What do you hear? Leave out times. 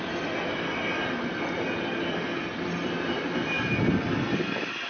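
Double-stack intermodal container cars rolling past: a steady rattle of wheels and cars with a thin, high wheel squeal.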